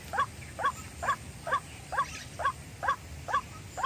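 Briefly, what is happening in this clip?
White-breasted waterhen (ruak-ruak) calling.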